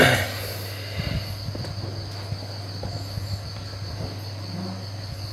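A short loud rustling noise right at the start, then a quiet steady background with a faint high-pitched whine and a low hum. No engine is running.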